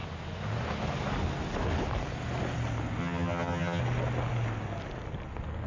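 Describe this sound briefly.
Chevrolet Silverado ZR2 pickup with its 6.2-litre V8 climbing a loose, rocky gravel slope, its engine note rising and falling over the rumble of tyres on stones.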